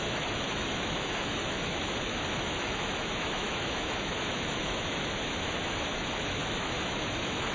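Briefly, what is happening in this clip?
Loud, steady hiss like static, even and unchanging throughout, with no bird calls standing out from it.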